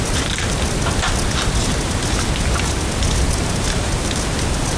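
Scattered light clicks and rustling from hands handling cables and small plastic parts on a desk, with one sharper click about a second in.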